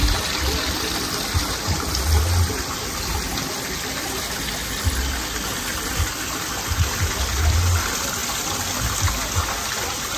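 Water from an infinity pool's overflow trickling steadily, with a few low thumps underneath.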